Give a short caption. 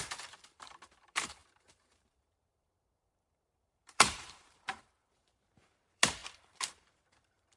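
Hiking footsteps on a forest floor.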